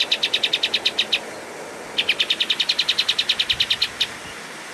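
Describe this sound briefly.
Olive-winged bulbul (kapas tembak) singing in rapid-fire staccato runs of short, sharp notes.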